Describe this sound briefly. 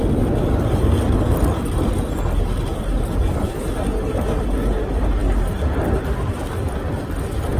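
Steady city vehicle noise.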